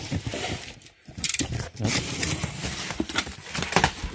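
Cardboard boxes and paper being handled: irregular rustling and scraping with scattered light knocks of box flaps, broken by a short gap about a second in.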